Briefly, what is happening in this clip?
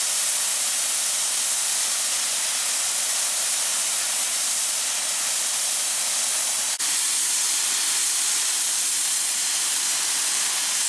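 Steam locomotive letting off steam in a loud, steady hiss with no exhaust beats: Bulleid Merchant Navy class Pacific 35018 'British India Line' standing with steam up.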